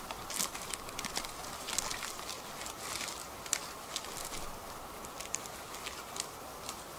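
Footsteps crunching through dry bracken and leaf litter at a walking pace, getting fainter as the walker moves away.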